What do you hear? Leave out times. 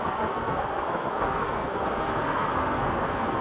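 Radio-controlled flying wing in flight, heard from on board: a steady rush of airflow over the microphone mixed with the motor and propeller, under a faint steady whine.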